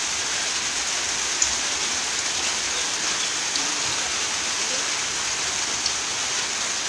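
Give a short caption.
Steady, even hiss, rain-like, with a few faint ticks scattered through it.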